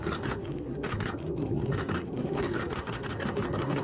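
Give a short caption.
Propeller aircraft engine noise passing and fading.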